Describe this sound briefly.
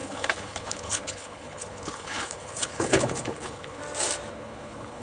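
Footsteps and thuds of a worker in rubber boots stepping down onto wooden planks, with a few light knocks.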